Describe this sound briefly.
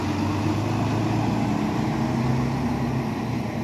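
Volvo B9TL double-decker bus's diesel engine running steadily, heard from inside the bus.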